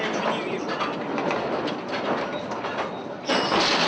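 Mine cars running on rails underground, with continuous metal clatter and rumble. A sudden, louder, harsher burst comes near the end.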